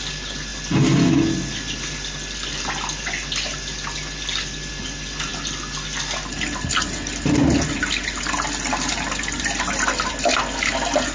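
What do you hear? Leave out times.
Water splashing and trickling in small bursts, with a few dull thumps standing out above it.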